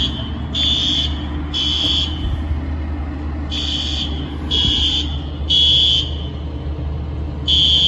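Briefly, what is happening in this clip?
A building fire alarm sounding its evacuation pattern: sets of three high beeps, a pause.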